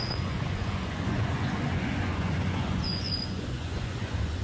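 A small bird chirping, short high calls twice a few seconds apart, over a steady low outdoor rumble.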